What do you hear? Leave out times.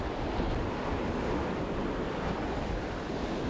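Sea surf breaking and washing over shoreline rocks in a steady rush of foaming water, with wind buffeting the microphone.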